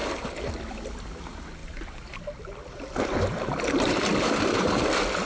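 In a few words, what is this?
fish splashing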